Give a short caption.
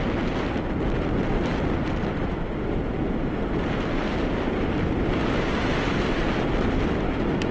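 Wind rushing over a paraglider-mounted camera's microphone in flight: a loud, steady, low rumbling roar with no breaks.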